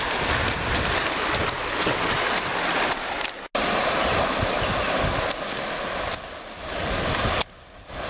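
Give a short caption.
Steady rushing of river rapids, a constant water noise that drops out briefly a few times.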